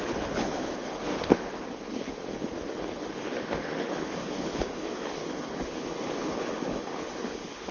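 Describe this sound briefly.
Fat tires of a towed e-bike rolling through snow, a steady rushing crunch.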